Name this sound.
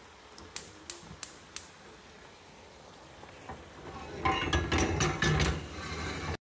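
gas stove igniter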